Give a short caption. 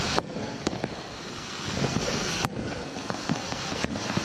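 Ground fountain firework spraying sparks: a steady rushing hiss full of fine crackling.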